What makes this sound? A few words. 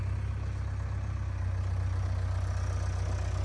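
backhoe loader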